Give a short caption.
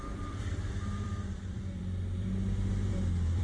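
JCB 436ZX wheel loader's Perkins 1006.6T six-cylinder turbo-diesel engine working under load, its pitch and level rising and falling as the machine pushes into the dirt pile and eases off.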